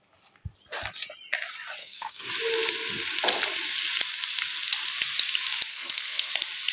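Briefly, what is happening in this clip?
Chicken-and-vegetable kababs shallow-frying in hot oil in a pan.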